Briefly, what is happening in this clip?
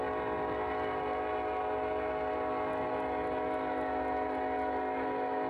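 A freight locomotive's air horn sounding the grade-crossing signal as the train approaches.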